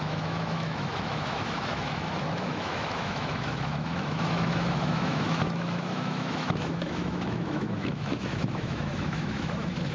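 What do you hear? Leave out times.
Personal watercraft (jet ski) engines running at low speed on the water, the low engine note coming and going, with wind on the microphone.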